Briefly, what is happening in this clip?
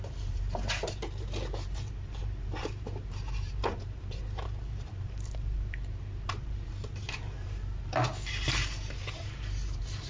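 Glue stick rubbed along paper tabs while the paper walls are handled and pressed together: scattered rustles, scrapes and light taps.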